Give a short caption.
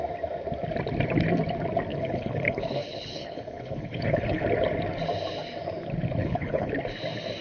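Scuba divers' exhaled breath bubbling out of their regulators underwater.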